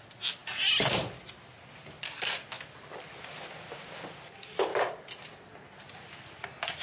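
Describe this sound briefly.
Clothes and gear being handled at a wooden wardrobe and a camera tripod: a string of short knocks, clicks and rustles, about half a dozen sharp ones.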